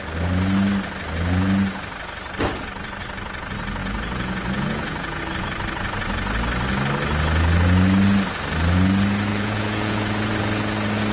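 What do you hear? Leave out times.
Land Rover Defender engine revving in short repeated blips.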